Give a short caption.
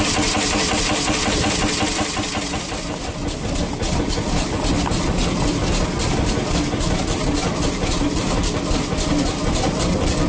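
1932 Beijer 20 hp horizontal two-stroke hot-bulb engine running steadily on raw oil, with a rapid, even beat.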